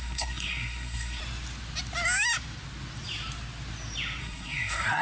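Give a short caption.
Macaques calling.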